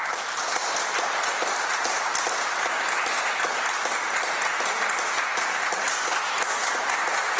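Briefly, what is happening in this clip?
Audience applauding.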